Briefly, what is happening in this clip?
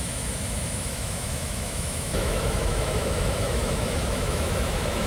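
Waterfall cascades rushing.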